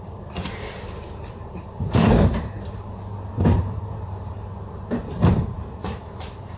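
Kitchen tidying: a handful of separate knocks and clunks of cupboard doors and kitchenware being put away, the loudest about two seconds in, over a steady low hum.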